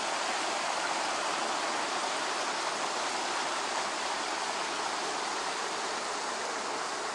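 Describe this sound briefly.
Stream water flowing with a steady, even rush.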